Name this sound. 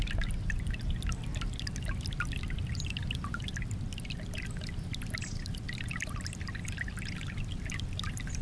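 water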